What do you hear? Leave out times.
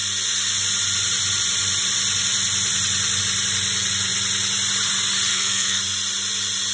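Belt grinder with an Actirox ceramic belt grinding the bevel of a Kh12MF steel knife blade held in a jig: a steady hiss of the belt on steel over the motor's hum. It swells and eases several times, with passes of the blade.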